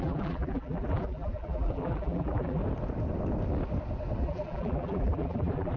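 Mercury outboard motors running steadily under load while towing a swamped boat, with water churning in the prop wash and wind buffeting the microphone.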